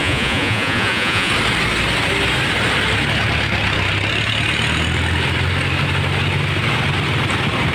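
Diesel engine of a large coach bus running at low speed as it crawls through deep potholes, a low drone that grows stronger from about three seconds in, with a steady hiss over it.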